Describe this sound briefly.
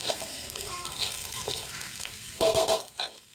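Spatula stirring and scraping a dry mixture of fried grated coconut and beef around a wok, with a light sizzle from the near-dry mix over medium-low heat.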